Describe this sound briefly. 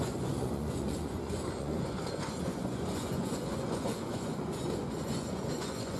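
Passenger coaches of the Krakatau train rolling past on the rails. The steady rumble of the wheels is broken by many short clacks.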